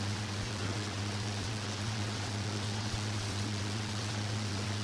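Motorboat engine running steadily, a low even hum under a constant rush of wind and water noise.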